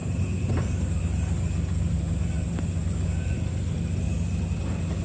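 A small tour boat's outboard motor running steadily at low speed, an even low hum. A steady high-pitched hiss runs under it.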